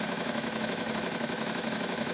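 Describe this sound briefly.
Stuart Turner triple expansion model steam engine running steadily on compressed air at about 40 psi, a fast, even beat from its cylinders and valve gear. Its valve gear is newly timed so that it runs and sounds the same in both directions.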